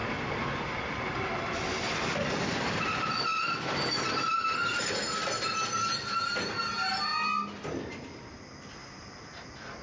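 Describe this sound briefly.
Freight train of sliding-wall covered wagons rolling slowly past with a steady rumble of wheels on rails.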